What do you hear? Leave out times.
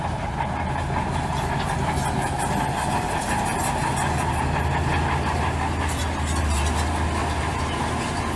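Heavy diesel earthmoving machinery running steadily under load.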